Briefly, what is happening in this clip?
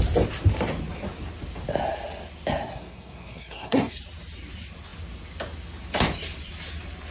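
Puppies playing on carpet.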